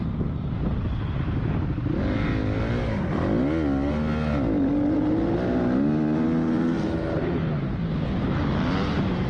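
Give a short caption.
Motocross dirt bike engine heard close up from an on-board camera, revving up and dropping off again and again as the rider works the throttle around the track.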